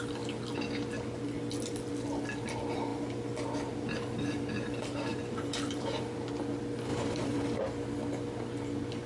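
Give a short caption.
Close-miked eating sounds of a person eating rice and stewed beef by hand: scattered small wet clicks and smacks of chewing and of fingers picking food off a plate, over a steady low hum.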